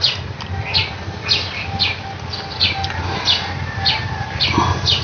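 A small bird chirping over and over, faint, short high chirps that slide downward, about two a second.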